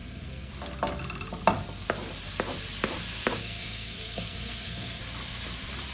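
Onion and spice masala frying in a nonstick wok, the sizzle growing louder about half a second in. A run of sharp taps and knocks follows as chopped tomatoes are added, and stirring with a wooden spatula begins near the end.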